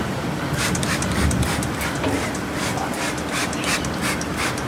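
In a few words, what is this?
spray bottle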